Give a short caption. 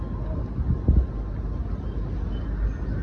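Wind buffeting the microphone as a low rumble that swells with the gusts.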